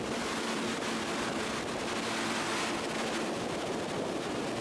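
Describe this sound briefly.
R160 subway train running alongside the platform.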